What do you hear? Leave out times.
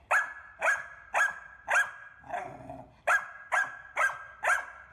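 Yellow Labrador retriever puppy barking repeatedly.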